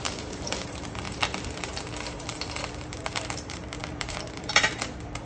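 Hot oil faintly crackling and sizzling in a non-stick frying pan just after the heat is turned off, as fried chicken longganisa is lifted out with a fork. A few louder clicks come near the end.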